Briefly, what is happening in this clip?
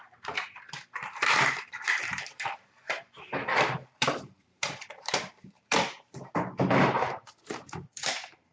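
A cardboard trading-card hobby box and its sealed card pack being opened by hand: irregular crackling, rustling and tearing of cardboard and wrapper in short bursts with brief gaps.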